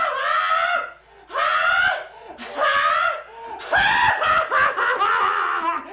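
A man laughing hysterically in high-pitched, shrieking bouts, about four of them with short breaks between.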